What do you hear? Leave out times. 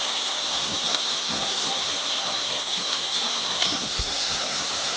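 Small waterfall pouring down a rock face into a pool: a steady rush of falling water.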